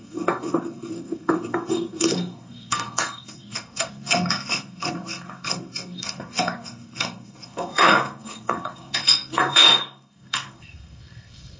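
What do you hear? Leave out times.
Steel screwdriver scraping and prying at the metal side cover of an old air compressor pump's crankcase: many small metal clicks and scrapes.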